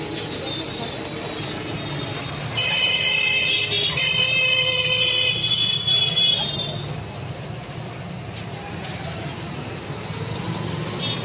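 Busy street traffic heard from inside an open e-rickshaw: a steady din of engines and road noise, with a vehicle horn sounding for several seconds from about two and a half seconds in and shorter horn toots near the end.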